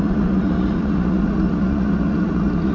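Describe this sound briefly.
A steady, low mechanical hum that does not change.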